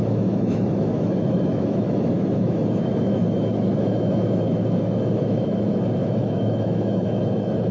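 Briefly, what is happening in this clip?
Steady engine and airflow noise inside the cabin of a small airliner on final approach.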